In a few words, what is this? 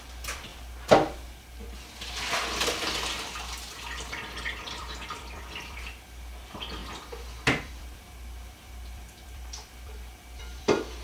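kitchen sink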